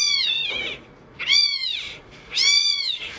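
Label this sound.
kitten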